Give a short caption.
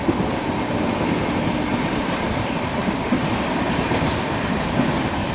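Jaipur–Gomtinagar Express running along the track: a steady noise of wheels and coaches on the rails.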